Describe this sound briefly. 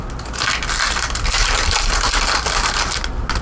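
A foil trading-card pack (2018 Topps Finest) being torn open and crinkled by hand.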